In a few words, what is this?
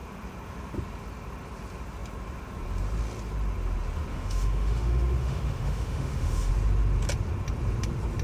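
car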